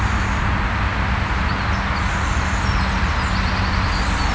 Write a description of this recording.
This is a special place I wanted to record, not well known, beetween the road and a residential area. A community of rabbits live there.